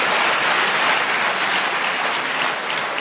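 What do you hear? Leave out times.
A hall audience applauding, the applause slowly dying away.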